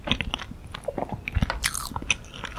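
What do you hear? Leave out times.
Close-miked eating sounds of a person chewing moist dark chocolate cake with chocolate sauce. Sticky, wet mouth sounds and irregular sharp clicks keep coming throughout.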